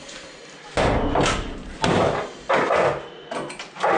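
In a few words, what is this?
knife on metal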